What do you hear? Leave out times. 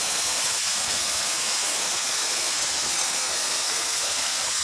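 Man-made waterfall cascading down a rock face into a pool: a steady, even rush of falling water.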